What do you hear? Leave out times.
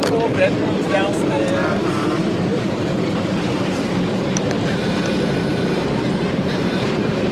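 A boat's engine running steadily under way: an even low drone with the wash of water and wind noise over it.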